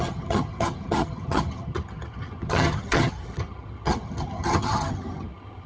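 HP all-in-one inkjet printer printing a status report page: a run of short mechanical strokes from the paper feed and print carriage, about three a second at first, with two louder strokes about two and a half seconds in, stopping about five and a half seconds in.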